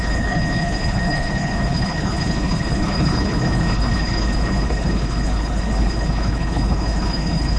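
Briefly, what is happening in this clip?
Helicopter in flight, its rotor and turbine engine running steadily: a continuous high whine over a low rumble.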